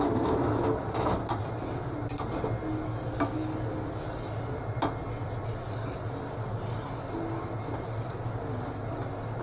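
Wooden spatula stirring annatto seeds in warm oil in a nonstick frying pan, scraping with a few sharp taps against the pan, over a low steady hum. The seeds are being steeped to make annatto oil.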